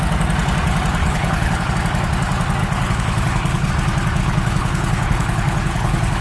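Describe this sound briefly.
Harley-Davidson Road Glide Ultra's Twin Cam 103 V-twin idling steadily through Vance & Hines pipes.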